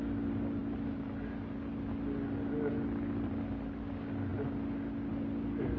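A steady electrical hum of laboratory apparatus, several low tones held level and unbroken, with a low rumble beneath.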